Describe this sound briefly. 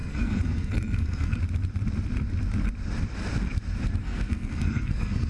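Furius Baco roller coaster train racing along its track at speed: a continuous heavy low rumble and rush of wind buffeting the camera's microphone, with no let-up through the banks and turns.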